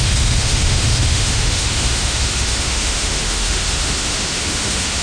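A quiet, steady rain-like hiss over a low rumble, slowly fading: the background ambience bed laid under the narration.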